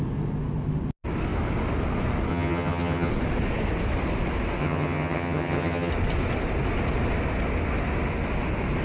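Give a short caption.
Steady engine and road noise inside a coach bus's cabin while it drives on a highway.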